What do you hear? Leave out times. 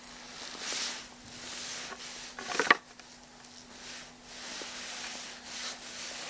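Knife cutting up a raw whole chicken on a wooden cutting board: scraping, sawing strokes through skin and joints, with scattered sharp knocks.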